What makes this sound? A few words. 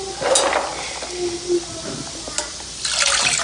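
pouring water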